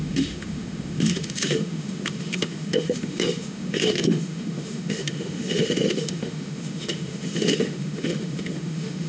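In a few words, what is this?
machete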